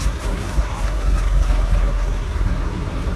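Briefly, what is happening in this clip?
Truck engine running steadily as the truck drives, heard from inside the cab as a low, even rumble.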